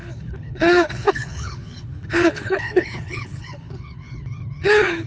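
People laughing hard in short honking, wheezy bursts, with a squeaky high-pitched laugh wavering from about two-thirds of the way through, over the low rumble of a moving train.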